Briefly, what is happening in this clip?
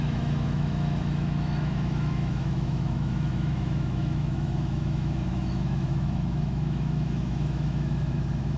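An engine running steadily at an even speed, its pitch holding unchanged.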